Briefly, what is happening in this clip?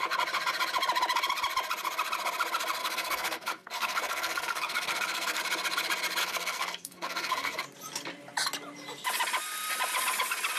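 A tool working hardwood, giving a continuous rasping, scraping sound made of rapid repeated strokes, which stops and starts abruptly several times.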